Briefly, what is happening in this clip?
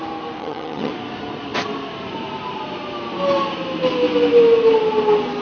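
X'Trapolis electric suburban train pulling into the platform and slowing.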